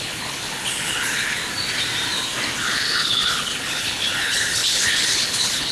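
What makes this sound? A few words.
bird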